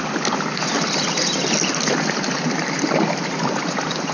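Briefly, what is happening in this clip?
Water splashing and lapping against a boat's hull, with wind on the microphone and scattered small knocks and clicks.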